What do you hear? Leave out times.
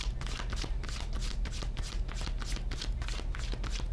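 Tarot deck being shuffled by hand between draws.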